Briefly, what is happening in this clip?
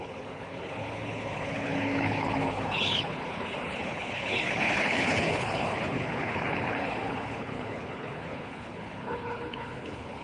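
Road traffic: a vehicle passes by.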